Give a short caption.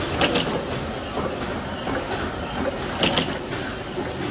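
Shiki 30 MDFU roll-to-roll label printing machine running, with a steady rapid ticking from its mechanism.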